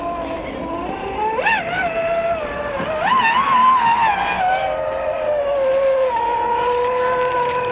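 Element RC Sendero HD rock crawler's electric motor and gear train whining as it climbs onto a boulder. The pitch jumps up sharply and falls back twice, about one and a half and three seconds in, then settles into a steady, lower whine.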